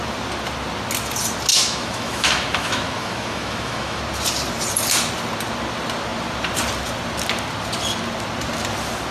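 A handful of sharp, light clicks and taps as a metal drywall T-square and hand tools are handled against a sheet of drywall, the loudest about two seconds in, over a steady low background hum.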